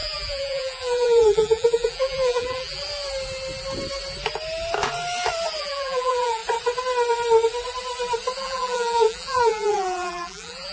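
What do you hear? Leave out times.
Handheld rotary tool running with a small wire wheel brush scrubbing an old wooden hammer handle to clean it; its high motor whine keeps wavering up and down in pitch, over a scratchy hiss from the brush.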